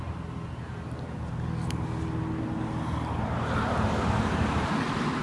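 Transit bus idling at the stop, a steady low engine hum, with a hiss swelling in about halfway through.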